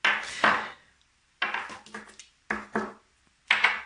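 A few short knocks and rustles of objects being handled and set down on a tabletop, about four in all, each starting sharply and dying away quickly.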